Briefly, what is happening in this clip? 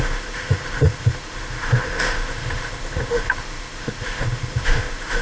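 Slow footsteps on a concrete floor strewn with grit and rubble, an uneven series of low knocks and scuffs, with a few sharper clicks mixed in.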